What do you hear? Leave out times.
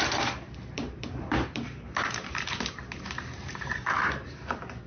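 Light plastic clatter and taps as a plastic flour tub and plastic measuring cups are handled and set down on a kitchen countertop: scattered irregular knocks.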